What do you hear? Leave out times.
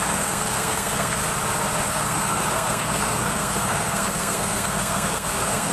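Engine-driven corn sheller running steadily at full speed while corn cobs are fed into its hopper, the engine and threshing drum making a constant drone with a steady high whine.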